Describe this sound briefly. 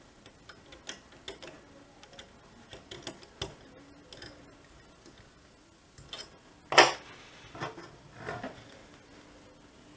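Irregular small metallic clicks and taps of a screwdriver and screws against the metal casing of a VW RNS510 radio unit as screws are driven in by hand.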